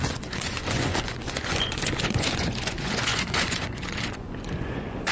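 Thin Bible pages being leafed through: a run of faint papery rustles and crackles, with a louder rustle near the end.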